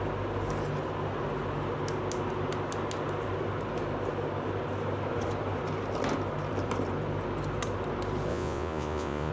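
Small plastic toy pieces clicking and tapping as they are handled and set down on a tabletop, a scatter of light clicks with one sharper tap about six seconds in, over a steady low hum.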